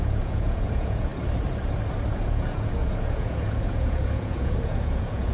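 City-centre street noise: a steady low rumble of road traffic, like a bus or truck engine running, under a general hum.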